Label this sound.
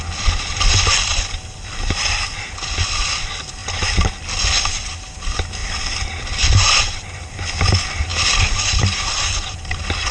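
skis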